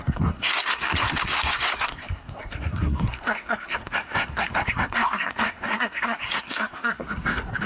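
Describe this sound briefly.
Khaki Campbell ducks quacking in rapid, continuous chatter.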